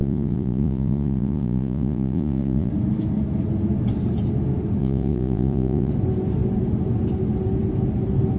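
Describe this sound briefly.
Cabin noise inside an Airbus A350-900 as it taxis: a steady low rumble from the Rolls-Royce Trent XWB engines at taxi power and the wheels rolling over the wet taxiway.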